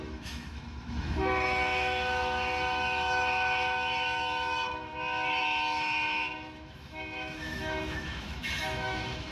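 Multi-chime locomotive air horn sounding over the rumble and wheel clatter of a passing freight train: one long blast of about three and a half seconds, a second of about a second and a half, then two shorter, fainter blasts near the end.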